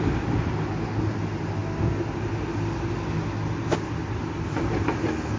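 Steady rumble of wind and city traffic, with a sharp click about three and a half seconds in.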